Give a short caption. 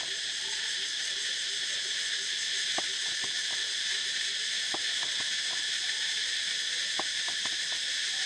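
Steady, high-pitched insect chorus, several bands holding level without a break. A few light clicks are scattered through it.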